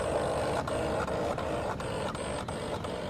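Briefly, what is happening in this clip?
Electric motor of a homemade remote-control bait boat running and turning its propeller.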